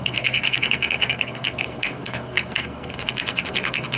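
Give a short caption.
A thin pick scraping and prying pressed eyeshadow out of the pans of a plastic palette.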